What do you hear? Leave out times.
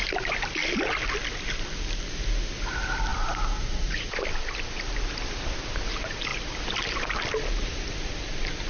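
A hooked carp splashing at the surface close to the bank as it is played and drawn toward the landing net, in several separate splashes and sloshes.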